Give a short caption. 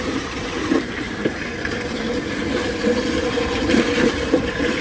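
Loaded Cluster push sled, stacked with bumper plates, scraping and grinding continuously as it is shoved across stone paving, with a few knocks along the way.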